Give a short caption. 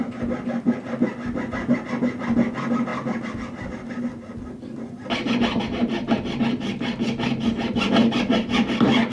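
Jeweler's saw cutting through a small metal piece on a wooden bench pin, with quick back-and-forth strokes.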